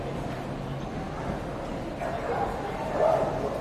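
Indistinct crowd chatter echoing in a large hall, with a dog barking and yipping over it.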